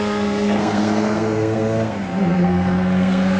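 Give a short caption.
Race car engine running hard, its note stepping up and down in pitch with repeated gear changes and throttle changes.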